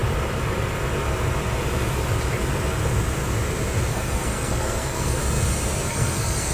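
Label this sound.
background rumble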